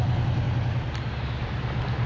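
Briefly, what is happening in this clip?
Traffic on a wet road: the hiss of car tyres on wet pavement and engine noise, under a steady rush of wind and riding noise on a bike-mounted camera's microphone.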